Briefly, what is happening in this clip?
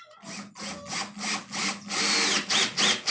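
Cordless drill with a long screwdriver bit driving screws through a door lock's faceplate into the wooden door edge, run in repeated short bursts.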